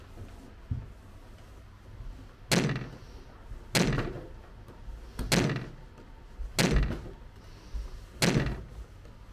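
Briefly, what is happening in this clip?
A child bumping down wooden stairs on her bottom, with a dull thump as she drops onto each step.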